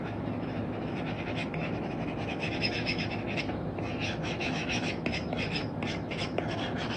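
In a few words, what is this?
stylus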